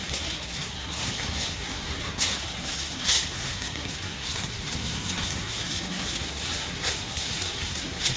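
Shopping cart rolling over a concrete store floor: a steady low rumble with a few sharp rattles.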